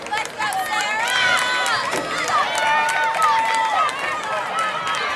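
Spectators at a track meet talking and calling out over one another, with one voice holding a long call about halfway through.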